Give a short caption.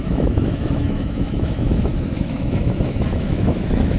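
Wind buffeting the microphone: a steady low rumble with irregular gusty rushes.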